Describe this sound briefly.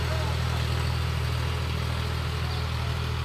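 Diesel tractor engine running steadily as it pulls a rotary tiller through the soil, a constant low drone.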